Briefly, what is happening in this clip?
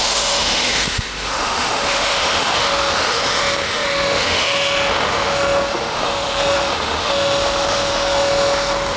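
Rain and gusting wind buffeting the microphone, with a steady high tone that pulses in level throughout.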